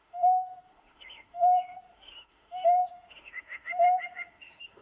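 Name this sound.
painted-snipe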